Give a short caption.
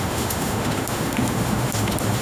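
Steady rain falling, with sharp ticks of individual drops striking nearby surfaces.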